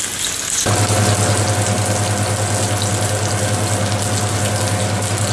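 Sausages sizzling faintly in oil in a frying pan, cooking slowly over low heat. About half a second in, a steady low hum joins the sizzle and carries on under it.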